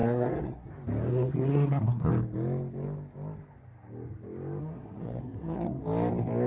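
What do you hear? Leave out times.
Nissan GT-R R35's twin-turbo V6 revving up and falling back over and over as the car drifts on snow, its pitch swooping up and down several times.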